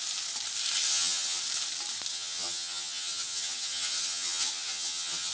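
Chopped green capsicum and onion sizzling as they sauté in butter and oil in a stainless steel kadai. They are stirred with a steel ladle, with a few faint clicks of metal on the pan.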